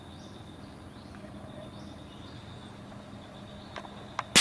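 Steady high drone of insects with repeated short rising bird chirps, then near the end a single sharp air-rifle shot.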